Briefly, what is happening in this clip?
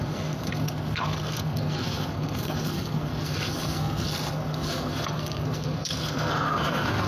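A shovel scraping and tapping on concrete.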